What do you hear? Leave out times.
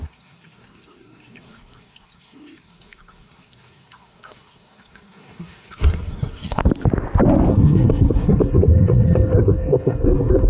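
Flowing stream water heard from under the surface: a muffled, low rushing and gurgling with many small knocks and clicks.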